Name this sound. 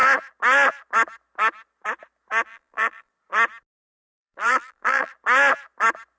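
duck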